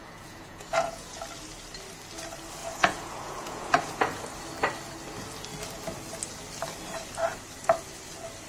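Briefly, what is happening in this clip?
Diced bak kwa frying in oil in a nonstick pan with a low sizzle, while a wooden spatula knocks and scrapes against the pan about a dozen times at an irregular pace as the pieces are stirred until crispy.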